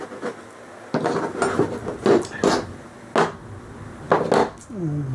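Bent needle-nose pliers and metal air-rifle parts being handled and set down on a tabletop: a series of sharp clicks and knocks, coming closer together in the second half.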